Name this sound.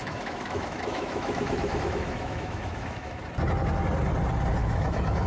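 boat engine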